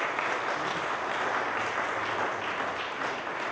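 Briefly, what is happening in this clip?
Audience applauding.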